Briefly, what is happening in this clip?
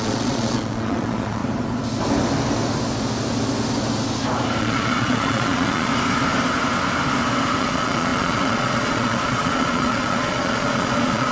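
Hot-water carpet extraction machine's vacuum pulling air through the hose and floor wand.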